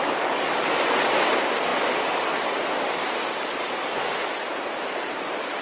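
Ocean surf washing on the shore, a steady rush that swells about a second in and then slowly eases off.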